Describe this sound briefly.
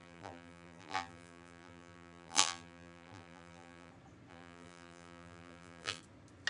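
Plastic parts of a KitchenAid food grinder attachment clicking, knocking and scraping as it is taken apart.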